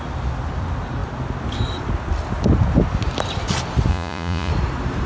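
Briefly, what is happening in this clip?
A steady low hum inside a parked car's cabin.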